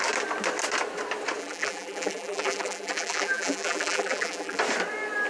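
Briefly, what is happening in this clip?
Dog nibbling and crunching a small soft treat held in a person's fingers.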